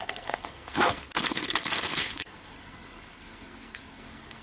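Plastic packaging crinkling and tearing in quick rustling bursts for about two seconds, then a single faint click near the end.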